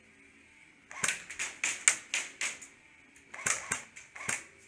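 Airsoft gunfire in two quick strings of sharp shots, about four a second. The first string lasts under two seconds, and after a short pause a second, shorter string follows.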